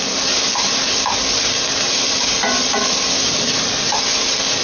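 Diced bacon sizzling in a ceramic-lined pot as its fat renders out, stirred with a spatula that scrapes and knocks against the pot a few times.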